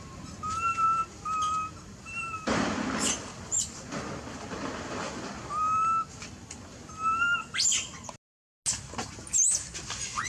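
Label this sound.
animal calls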